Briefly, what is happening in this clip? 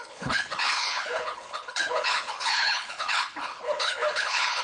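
Chickens clucking, several calls overlapping.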